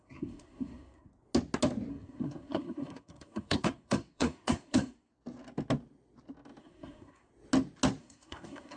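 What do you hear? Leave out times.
Metal edge clips on a plywood shipping crate's lid being worked loose with a hand tool to take the lid off.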